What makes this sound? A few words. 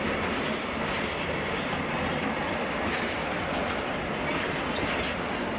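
freight train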